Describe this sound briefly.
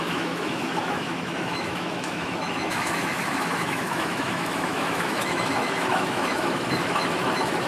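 Hot oil bubbling and sizzling in a commercial deep fryer as whole chickens fry, with a few light metal clicks.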